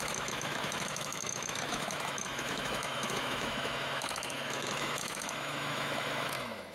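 Electric hand mixer running at low speed, its wire beaters whipping egg-yolk and oil batter and clattering against the glass bowl in quick runs of clicks. Near the end the motor winds down and stops.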